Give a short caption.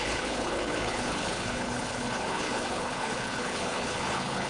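Eurocopter EC135 twin-turbine rescue helicopter lifting off and climbing overhead: steady turbine whine and rotor noise.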